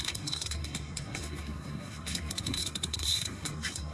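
Boat engines idling with a steady low hum while a large spinning reel is cranked against a hooked tarpon, its gears ticking and whirring as the line comes in under load.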